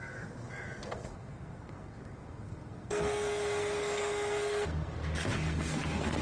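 Three short cawing bird calls over quiet open-air ambience. Then a steady single-pitched tone sounds for nearly two seconds, followed by a low hum with a few knocks.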